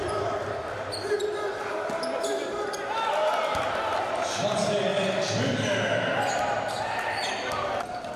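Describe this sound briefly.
Live basketball game sound in a gym: a ball bouncing on the hardwood floor among scattered knocks, with voices of players and spectators throughout.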